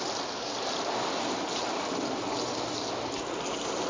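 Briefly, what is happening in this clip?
Garden hose spray gun jetting water onto a caravan's fibreglass back panel, a steady spattering hiss, rinsing off cleaning cream.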